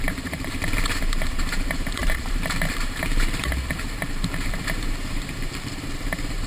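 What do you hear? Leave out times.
Suzuki DR-Z dirt bike's single-cylinder engine running as it rides a rough dirt trail, heard through a bike-mounted camera with steady rushing noise.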